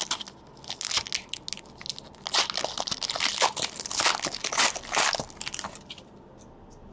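Foil wrapper of a 2018 Panini Chronicles baseball card pack being torn open and crinkled as the cards are pulled out: a run of sharp crackles that stops about six seconds in.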